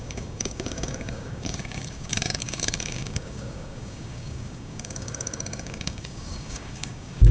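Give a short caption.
Plastic wide-tooth comb scratching and clicking close to the microphone.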